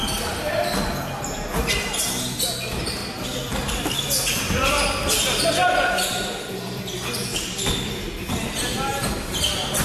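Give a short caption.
A basketball bouncing repeatedly on a hardwood gym floor during play, echoing in a large sports hall.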